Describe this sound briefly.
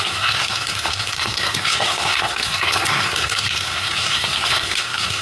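Minced-chicken toast squares (khanom pang na gai) deep-frying in hot oil in a steel pot, with a dense, steady crackle and sizzle full of small pops. A low steady hum runs underneath.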